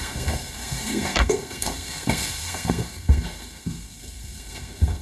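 Scattered knocks and footfalls of someone moving through the narrow corridor of an empty railroad passenger car, with a small-room ring. The loudest, a sharp knock, comes about one and a half seconds in.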